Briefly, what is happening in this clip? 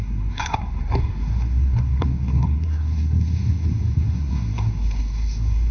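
Handling noises as fingers work char cloth into a dry bark-fibre tinder bundle: soft rustling and small crackles.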